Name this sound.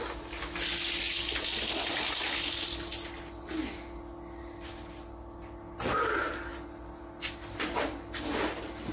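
wringing cloth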